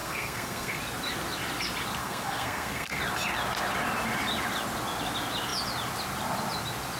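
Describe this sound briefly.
Small songbirds chirping: many short, high chirps scattered throughout, over a steady background hiss.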